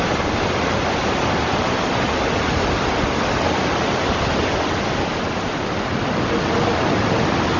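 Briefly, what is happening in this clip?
Steady rush of falling water from a waterfall cascading over a dam wall.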